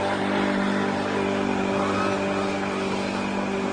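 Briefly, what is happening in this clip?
Lawn mower engine running at a steady, unchanging speed.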